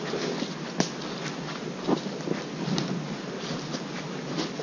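Footsteps on a grassy dirt trail: irregular soft steps and rustling, with a sharper click about a second in.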